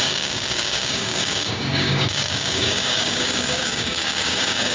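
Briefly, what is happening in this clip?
MIG welding arc crackling steadily as the new exhaust pipe is welded under the truck.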